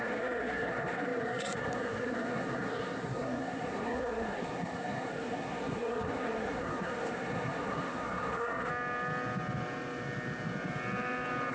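Snowmobile engine running with a steady droning note that eases slightly in the middle and rises a little again near the end. A faint short tick comes about a second in.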